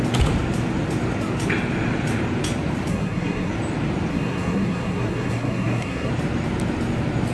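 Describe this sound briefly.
A steady low hum over faint outdoor background noise.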